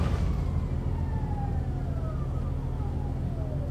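Electric whine of an Orion VII NG hybrid bus's BAE HybriDrive drive motor, falling steadily in pitch as the bus slows, over a steady low drone from its Cummins ISB diesel, heard from inside the bus.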